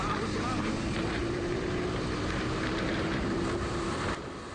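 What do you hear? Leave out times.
Motorcycle engine accelerating from the rider's seat.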